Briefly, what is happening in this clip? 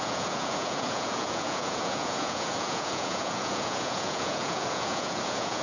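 Steady, unbroken rush of white water from the Manavgat Waterfall, a wide, low cascade with the river in powerful flow pouring over a broad rock ledge.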